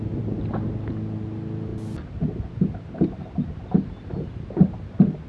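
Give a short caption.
A bass boat's electric motor hums steadily.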